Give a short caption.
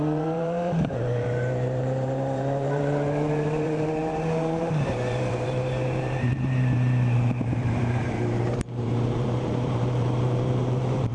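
Inline-four motorcycle engine with an aftermarket exhaust, heard from on the bike.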